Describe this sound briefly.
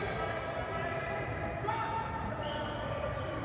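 Live basketball game in an echoing gym: a ball dribbling on the hardwood court, with players and spectators calling out throughout.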